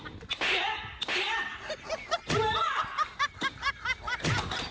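Several sharp, noisy puffs of breath, then a run of rapid laughter at about five 'ha's a second.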